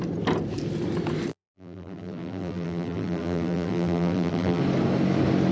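Motorboat engine running with the boat under way, a steady drone over the rush of water past the hull. The sound drops out for a moment just under one and a half seconds in, then comes back and builds up over the next couple of seconds before holding steady.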